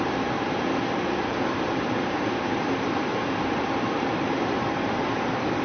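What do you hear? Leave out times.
Newly installed electric-motor-driven centrifugal pump running steadily under commissioning: an even mechanical running noise with a steady whine on top. It runs smoothly, without strong vibration.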